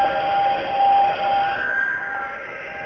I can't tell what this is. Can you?
Some radio noise